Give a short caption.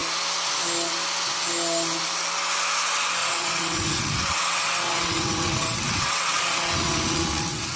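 Small angle grinder fitted with a wood-shaping disc, running at speed and grinding along the edge of a wooden board.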